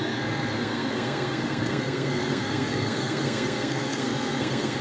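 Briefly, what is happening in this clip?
Pork strips sizzling in hot oil in a frying pan, over a steady motor hum.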